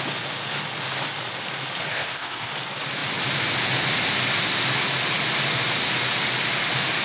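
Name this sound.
stream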